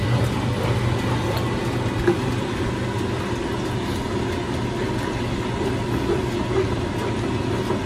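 Steady low mechanical hum with a few faint knocks scattered through.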